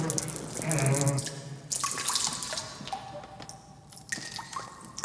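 A man urinating into a urinal, the stream heavy at first, then thinning to a trickle and drips.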